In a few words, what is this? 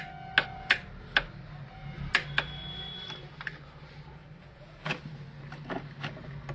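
light switch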